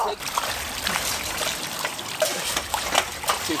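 Swimming-pool water splashing and sloshing as people wade and push a trampoline through it, with a burst of splashing at the start. A shout near the end.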